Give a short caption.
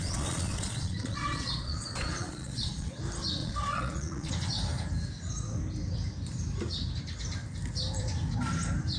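Outdoor rural ambience of birds chirping again and again in short calls, over a steady low rumble.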